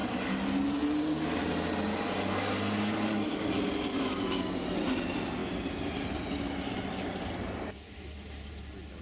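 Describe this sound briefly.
Porsche 917LH's air-cooled flat-12 racing engine running steadily.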